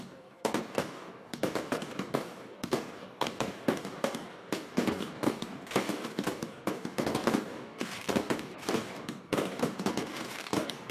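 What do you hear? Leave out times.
Aerial fireworks display.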